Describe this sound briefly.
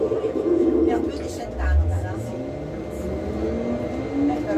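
Rubber-tyred VAL driverless metro train idling in a tunnel with a steady hum and two sharp clicks.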